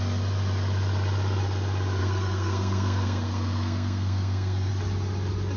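John Deere 7830 tractor's six-cylinder diesel running steadily at working revs while towing a round baler through a hay windrow.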